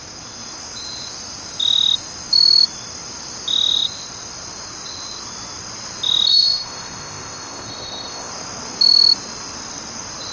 Soundscapes > Nature
Recording of cicadas in shrub near wooded trail beside Earl V. Moore Building at the University of Michigan. Recorded August 30, 2025.